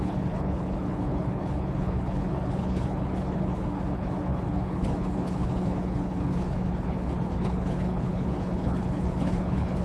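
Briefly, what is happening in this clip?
Volvo B7TL double-decker bus on the move, heard from the rear of the lower deck: its 7-litre six-cylinder diesel and driveline running under way with road noise.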